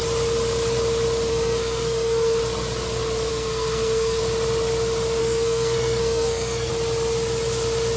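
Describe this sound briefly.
Orchard nut sweeper running steadily: a low engine drone with a strong, unwavering whine on top.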